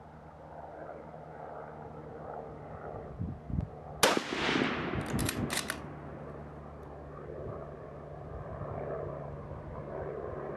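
A single .303 rifle shot from a sporterized 1943 Lee Enfield No. 4 Mk I about four seconds in, with an echo trailing off. About a second later come a few quick metallic clicks as the bolt is worked to chamber the next round.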